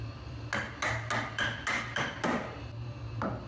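A quick run of sharp wooden knocks, about three a second for under two seconds, then one more knock a second later.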